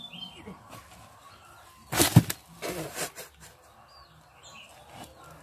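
Rustling and handling as a small, ripe jackfruit is pulled open by hand among dry leaves. There is one loud, sharp burst about two seconds in, with smaller ones just after, and faint bird chirps at the start.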